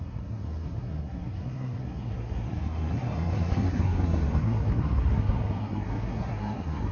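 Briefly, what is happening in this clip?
City road traffic.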